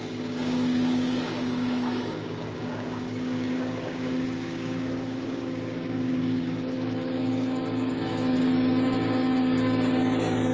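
Commercial lawn mower's engine running at a steady speed while mowing, getting louder over the last few seconds as the mower comes closer.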